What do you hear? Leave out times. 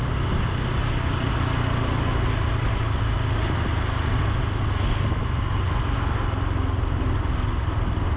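Honda Super Cub C125's single-cylinder engine and exhaust running while riding, mixed with wind on the microphone.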